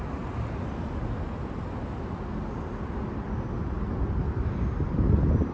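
Road traffic noise, a steady rumble beneath an elevated highway, with a louder low rumble about four and a half seconds in.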